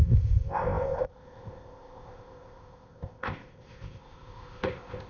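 A loud low rumble cuts off abruptly about a second in. Then two sharp door knocks or clicks, about a second and a half apart, as a door is opened in a quiet dark room.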